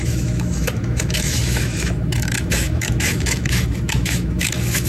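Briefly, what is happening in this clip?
Scissors cutting through folded paper: a long run of short snips with paper rustling between them.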